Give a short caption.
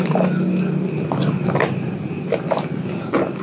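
A soaked, softened bar of Asepso orange soap squeezed and rubbed by hand in thick lather, giving irregular wet squelches and crackling clicks, with a low steady hum underneath.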